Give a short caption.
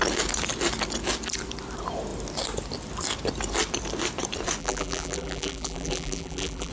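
Close-miked eating sounds: a person biting and chewing food, a steady run of many small sharp mouth clicks with no speech.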